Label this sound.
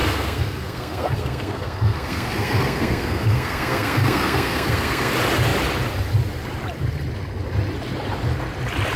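waves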